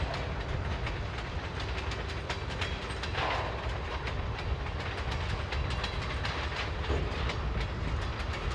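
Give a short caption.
Freight train of tank cars with a diesel locomotive rolling past, a steady rumble with wheels ticking over the rail joints.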